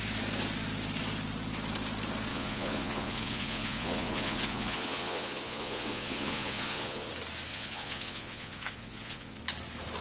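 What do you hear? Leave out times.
Steady hiss of a pressure washer's water spray.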